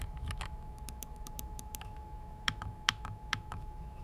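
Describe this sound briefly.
Gaming mouse buttons clicking, irregular sharp clicks, some in quick runs: first a Mad Catz R.A.T. 8+.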